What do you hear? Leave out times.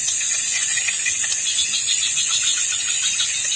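Steady high-pitched chorus of insects, with a fainter rapid pulsing trill beneath it and a few faint ticks.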